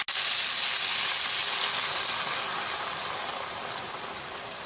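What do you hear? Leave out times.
Sautéed tomatoes, onion and garlic sizzling in a hot nonstick frying pan as a little water is poured in. The sizzle dies down steadily as the water cools the pan.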